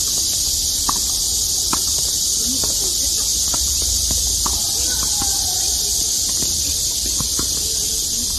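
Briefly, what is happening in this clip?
A steady, high-pitched drone of summer insects over a tennis rally. Through it come about a dozen short, sharp pops of racquets hitting the ball, with footsteps on the hard court in between.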